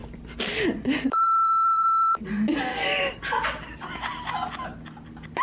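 An edited-in censor bleep: a steady high-pitched beep lasting about a second, with all other sound cut out beneath it.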